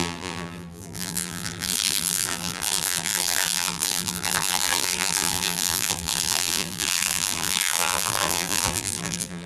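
Foil trading-card pack wrapper being torn open and crinkling in the hands, a dense run of crackles that starts about one and a half seconds in and stops shortly before the end.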